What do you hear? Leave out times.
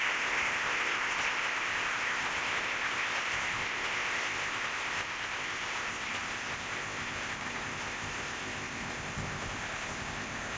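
Steady rain falling, an even hiss.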